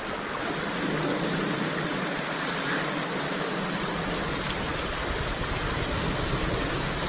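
Shallow river riffle rushing steadily over rocks and cobbles. A low rumble joins underneath about three and a half seconds in.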